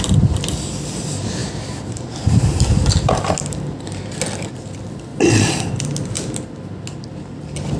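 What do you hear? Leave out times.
HP EliteBook 8440p laptop motherboard being handled and turned over on a work mat: scattered light clicks and knocks from the board and its metal hinge bar, with a few soft thumps.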